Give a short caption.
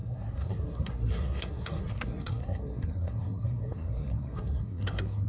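Scattered light clicks and ticks of hands fastening the alternator's wiring harness and plastic connector clips in the engine bay, over a low steady rumble and a faint high steady tone.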